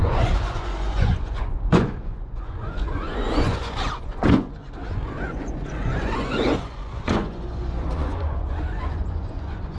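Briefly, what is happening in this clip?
Traxxas X-Maxx electric RC monster truck driving on skatepark concrete.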